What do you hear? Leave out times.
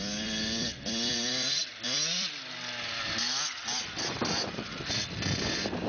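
Small dirt bike engine revving as it rides around.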